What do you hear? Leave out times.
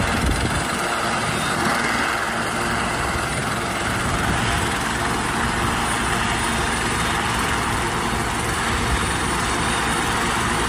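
Medical helicopter's turbine engines and rotors running steadily while it sits on the helipad.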